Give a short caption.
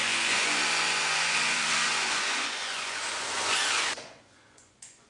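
Power drill boring into a concrete ceiling, running steadily with its motor pitch shifting a couple of times.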